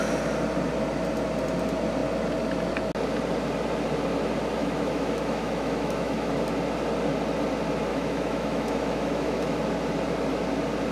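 Steady whir and hiss of a running fan, with a faint steady tone that stops a little under three seconds in.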